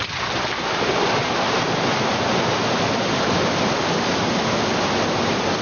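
A steady rushing noise that comes in sharply, with a click, just under half a second in and then holds.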